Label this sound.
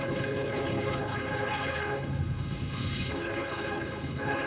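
train horn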